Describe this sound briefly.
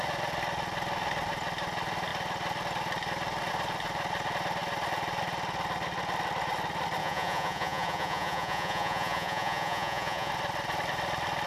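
Quarter midget race car's small single-cylinder engine, heard close from the onboard camera. It eases off after the checkered flag.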